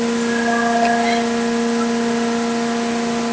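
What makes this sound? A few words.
stepper motor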